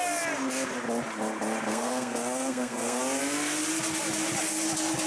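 BMW E36 drift car's engine held at high revs through a sideways slide, with its pitch dipping and climbing again as the throttle is worked. Tyres squeal as the rear wheels spin and smoke.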